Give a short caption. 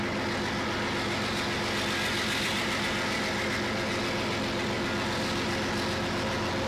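Diesel freight locomotives approaching, their engines running steadily and growing gradually louder.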